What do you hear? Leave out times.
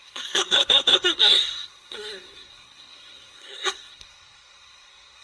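A person laughing.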